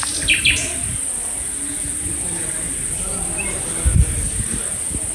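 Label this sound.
nightingale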